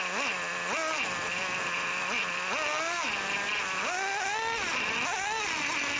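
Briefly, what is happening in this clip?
Traxxas T-Maxx 3.3 nitro RC monster truck's small two-stroke glow engine, heard close up from on board. It revs up in repeated rising bursts and drops back to a steady idle between them.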